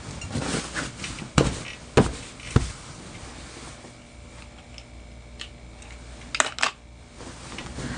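Bedding rustling as a person shifts, turns over and settles under a comforter, with three sharp thumps about one and a half to two and a half seconds in and a quick pair of knocks near the end, over a faint steady hum.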